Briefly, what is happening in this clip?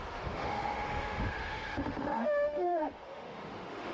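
Wind buffeting the microphone over water rushing and splashing along the hull of a sailing yacht running under spinnaker.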